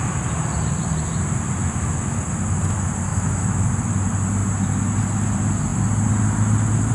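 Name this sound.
insects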